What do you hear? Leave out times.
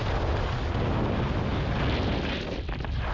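Wind buffeting an action camera's microphone in a low, steady rumble during a fast ski descent. Over it, the hiss and scrape of skis on packed snow swells and fades with the turns.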